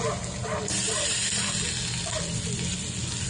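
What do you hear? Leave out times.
Shrimp sizzling as they are dropped into hot butter with onions and garlic and stirred in the pan.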